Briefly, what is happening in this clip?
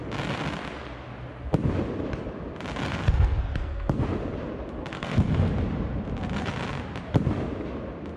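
Aerial firework shells bursting in quick succession.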